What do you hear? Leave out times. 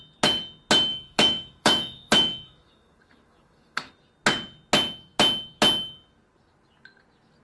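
Hand hammer striking a hot-cut chisel held on a red-hot mild-steel bar on the anvil, cutting into the bar.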